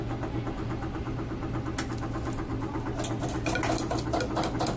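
Edesa front-loading washing machine starting to spin a soapy load slowly: a steady motor hum with a fast, even rhythm. From about three seconds in, irregular sharp clicks and crackles join in.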